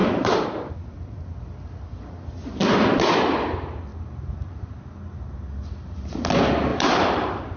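Fastpitch softball pitches smacking into a catcher's mitt, three times, each one a pair of sharp smacks about half a second apart, with echo in an indoor hall.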